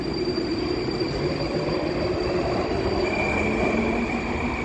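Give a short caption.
81-725.1 'Baltiets' metro train at a platform.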